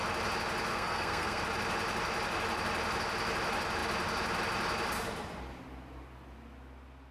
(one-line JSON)
{"title": "hosingen, centre d'intervention, signals and alarm sounds - hosingen, centre dintervention, fire truck engine start", "date": "2011-09-13 11:56:00", "description": "The sound of the start of the fire truck engine inside the buildings wagon garage.\nHosingen, Einsatzzentrum, Maschinenstart des Feuerwehrautos\nDas Geräusch vom Starten des Feuerwehrautos in der Garage mit den Einsatzwagen.\nHosingen, centre d'intervention, démarrage d'un camion d'intervention\nLe bruit du démarrage d’un camion d’intervention dans le garage.", "latitude": "50.01", "longitude": "6.09", "altitude": "500", "timezone": "Europe/Luxembourg"}